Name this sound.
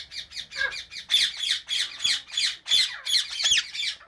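parakeet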